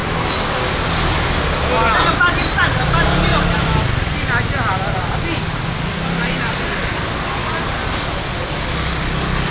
Zhongzheng 3rd St., Taoyuan Dist. - Fruit and vegetable wholesale market area
walking in the Fruit and vegetable wholesale market area, traffic sound
27 June 2017, ~06:00